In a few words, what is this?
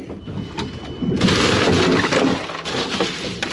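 boat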